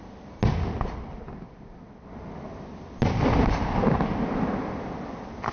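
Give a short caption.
Aerial fireworks display.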